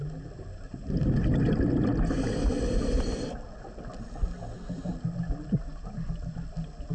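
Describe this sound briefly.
Scuba diver breathing on a regulator underwater.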